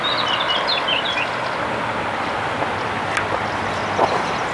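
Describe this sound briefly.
Small birds chirping and twittering over a faint steady rush from a distant freight train on the line.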